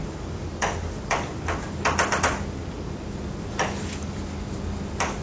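Chalk tapping and stroking on a blackboard as symbols are written: short, sharp, irregular clicks, with a quick run of taps about two seconds in. A low steady hum runs underneath.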